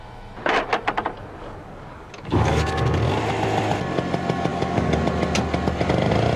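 Vintage Vespa scooter: a quick run of clicks about half a second in, then its small two-stroke engine starts suddenly about two and a half seconds in and keeps running steadily as the scooter pulls away.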